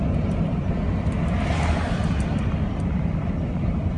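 Steady low rumble of engine and road noise inside a moving vehicle's cabin, with a brief swell of hiss about two seconds in.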